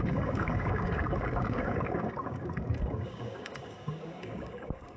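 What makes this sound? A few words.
bubbles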